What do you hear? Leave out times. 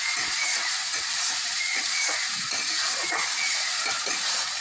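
Curry masala frying and sizzling in an iron kadai, with a metal spatula scraping and clicking against the pan as it is stirred: a steady hiss broken by many short sharp knocks.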